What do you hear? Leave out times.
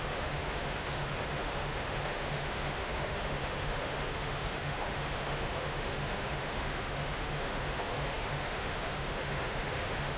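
A steady recording of rain, an even hiss of falling water that does not change, with a few faint steady hum tones beneath it.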